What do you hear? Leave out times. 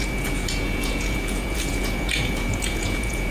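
Close-up eating sounds: chewing, lip smacks and squelches of rice and curry being mixed and eaten by hand, as scattered small clicks and smacks. A steady faint high whine runs underneath.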